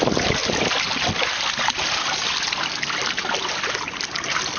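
Water splashing and trickling alongside the hull of a small sailboat as it moves through the sea, a continuous rush with many short splashes.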